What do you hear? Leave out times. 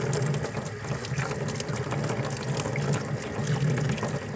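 Water running from a shop-sink faucet opened up to a higher flow, a steady rush of water.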